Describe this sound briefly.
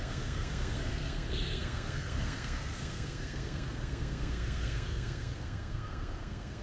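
Street traffic, mostly motorbikes and cars passing.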